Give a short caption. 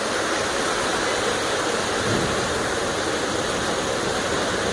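Floodwater rushing, a loud steady sound of a fast torrent of muddy water.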